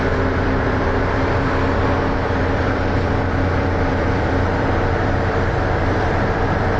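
Leyland Titan double-decker bus engine running steadily while the bus is under way, heard on board as a loud, deep drone. A few higher engine tones fade out about two and a half seconds in.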